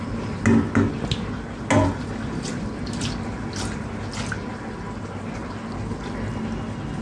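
Cooked rice tipped from a steel pot into a perforated steel colander, its starch water trickling and dripping through. Two sharp metal knocks of steel on the colander about a half and one and a half seconds in, then a few lighter clinks.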